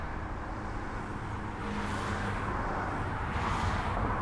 A dense trafic on the local highway, called N25.